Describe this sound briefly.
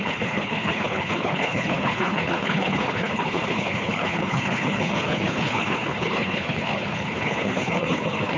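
Level-crossing warning alarm sounding a repeating two-tone chime.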